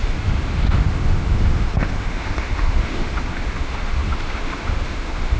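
Sea water sloshing and lapping against a GoPro's waterproof housing held at the surface, a steady low rumble with two sharper water slaps about a second and one and a half seconds in.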